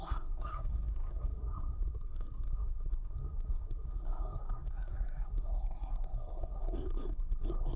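Steady low rumble of engine and road noise inside a moving car's cabin, with a person's voice rising and falling over it. A few short tones sound near the end.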